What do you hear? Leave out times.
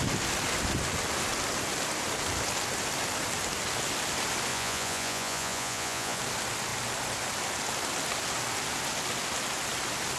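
Heavy rain falling steadily on an umbrella overhead, with floodwater running along the street, a steady rushing hiss.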